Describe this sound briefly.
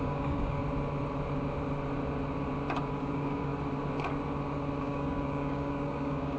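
Air compressor running steadily, its electric motor and compressor giving a constant-pitched hum.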